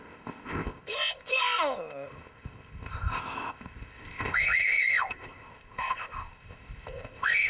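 Excited children's squeals and shrieks: a few short high-pitched cries, a falling one about one and a half seconds in and the loudest, rising then falling, about four and a half seconds in.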